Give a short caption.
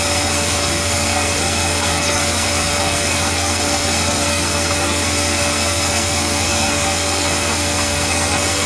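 Flow-through ultrasonic cleaning tank running with its water circulated by a pump.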